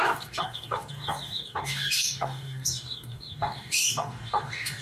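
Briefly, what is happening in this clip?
Broody brown hen clucking in short, repeated calls, with her chicks peeping high and fast alongside.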